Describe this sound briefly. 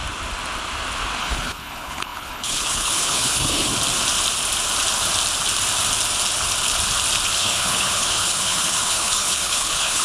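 Heavy rain pouring onto a wet street, a steady hiss that changes abruptly several times, with low rumbles now and then.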